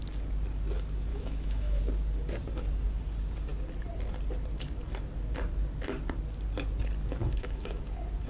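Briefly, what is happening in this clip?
Close-miked eating of crispy chicken hawawshi: the baked bread crust crunches and crackles as it is bitten and broken, with wet chewing in between. Sharp crunches come irregularly throughout, several at a time, over a steady low hum.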